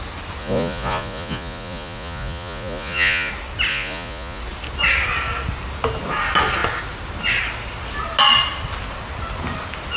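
A bird calling harshly several times, about two seconds apart. About eight and a half seconds in there is one loud, sharp clank with a short ring, the European bison knocking against the metal pipe fence. A smaller knock comes a couple of seconds before it.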